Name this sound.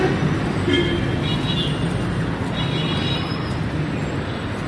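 car horn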